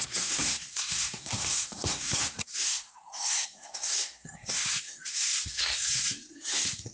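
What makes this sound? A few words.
footsteps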